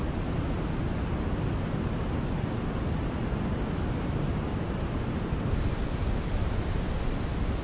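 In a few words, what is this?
pink noise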